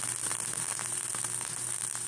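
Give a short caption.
Gas-shielded flux-cored (dual shield) wire-feed welding arc running the top pass of a multi-pass horizontal fillet weld: a steady dense crackle and sizzle over a low hum.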